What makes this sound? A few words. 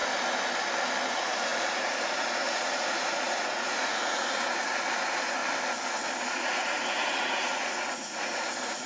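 blowtorch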